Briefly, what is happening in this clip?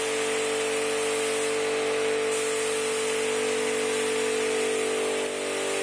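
Gravity-feed paint spray gun hissing steadily as it lays clearcoat on a car, over a steady machine drone with several held tones.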